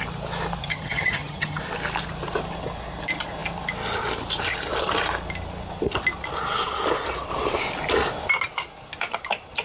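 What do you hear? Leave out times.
Eating at a table of pho bowls: slurping and sloshing of noodle broth, with chopsticks, spoons and bowls clicking and clinking.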